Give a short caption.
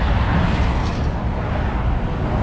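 Steady city traffic noise: vehicles rumbling past on the road.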